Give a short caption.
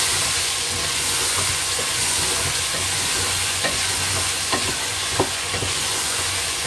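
Cubed potatoes frying in oil and tomato masala in a pot, sizzling steadily as they are stirred with a wooden spoon. There are a few light knocks of the spoon against the pot.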